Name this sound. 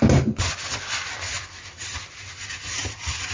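hand blender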